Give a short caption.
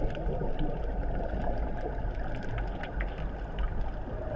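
Underwater water noise during a freedive descent: a steady rush of water and bubbles with scattered faint ticks, slowly getting quieter.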